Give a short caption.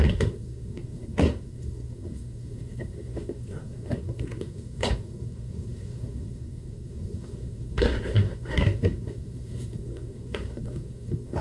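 Plastic Alta Labs AP6 Pro access point knocking and scraping against its plastic ceiling mounting bracket as it is pressed up and twisted, in scattered clicks and taps.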